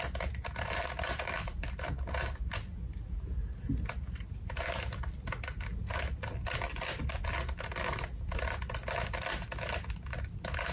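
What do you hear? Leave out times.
Plastic Rubik's cube being turned by hand: a rapid clatter of layer turns in runs, broken by short pauses.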